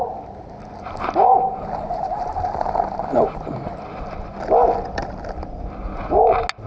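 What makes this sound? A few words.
dog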